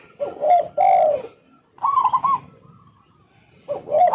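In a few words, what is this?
dove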